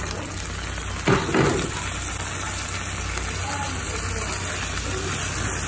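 Saltfish, onions and tomatoes frying in hot oil in a pan: a steady sizzle, with a wooden spoon stirring through it. A brief louder burst comes about a second in.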